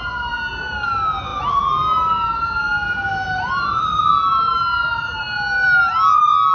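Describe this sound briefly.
Emergency-vehicle sirens wailing, from an ambulance and a fire engine.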